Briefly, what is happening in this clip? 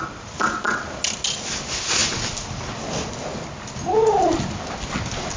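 Hoofbeats of a loose Hanoverian mare cantering on the sand footing of an indoor arena.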